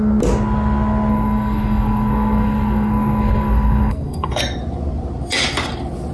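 A steady hum with a click about half a second in, cutting off a little past halfway. Then three sharp clinks of dishes and cutlery on a meal tray, the middle one the loudest.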